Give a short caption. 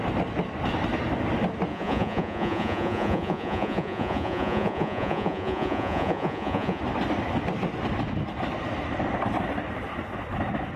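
JR East E353 series electric express train accelerating past on departure, its wheels clacking over the rail joints.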